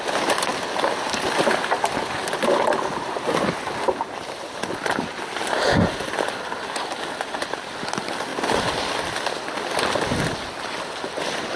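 Tall reeds and grass rustling and brushing against a body-worn camera as someone pushes through them on foot, an uneven run of swishes and scrapes.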